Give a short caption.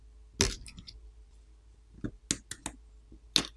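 Flex-cable connectors on a smartphone's main board being popped off with a plastic pry tool: about eight small, sharp clicks.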